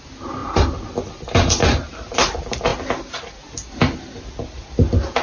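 Fingers pushing and squeezing a plastic wall plug into a drilled hole: a scattering of small sharp clicks and taps of plastic against the wall with faint rubbing between them. The plug is too tight a fit to go in.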